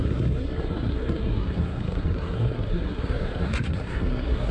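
Car driving along a gravel track: a steady low rumble of tyres on the gravel and the engine running.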